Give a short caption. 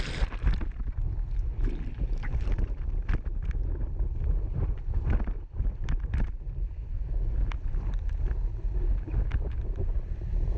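Surf rushing and spray splashing against a surfboard-mounted action camera while a surfer paddles and rides a wave, with a constant low rumble of wind and water buffeting the microphone. Several louder surges of spray hit the camera.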